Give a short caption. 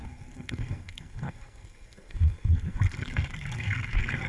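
Muffled water sound heard by a camera under the water.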